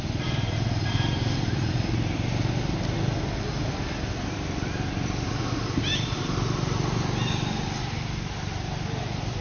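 Steady low rumble of vehicle engine noise, with a few short high chirps over it; the clearest is a quick falling whistle about six seconds in.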